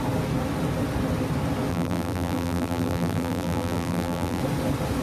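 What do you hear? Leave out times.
Jigokudani hot-spring geyser spouting a continuous jet of water and steam: a steady rushing noise that does not change.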